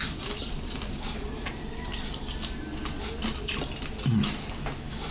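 Close-up eating sounds: small, scattered clicks and smacks of chewing, with a short low hum about four seconds in.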